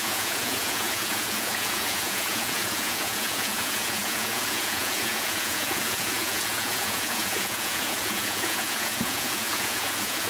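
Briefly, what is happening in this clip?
A rocky forest stream running, a steady rush of water that holds unchanged throughout.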